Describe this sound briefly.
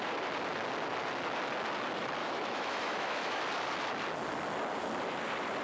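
Ultralight aircraft engine and propeller running steadily in flight, heard from on board with wind rushing over the microphone.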